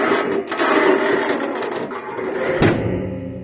Sound effects > Objects / House appliances
Quickly opening and closing the bunk of my squeaky dorm bed.